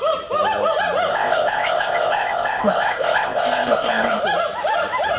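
Hoolock gibbons calling: a rapid, unbroken run of rising-and-falling whooping notes, several a second, with more than one animal's calls overlapping.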